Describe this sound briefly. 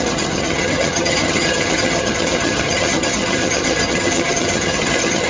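Standing Class 455 electric train's on-board auxiliary machinery running with a steady hum and fine rapid chatter.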